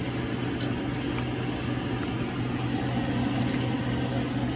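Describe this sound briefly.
Steady machine hum with a low drone, unchanged throughout, with a few faint clicks scattered through it.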